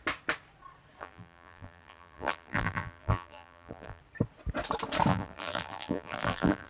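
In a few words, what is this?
knife cutting tape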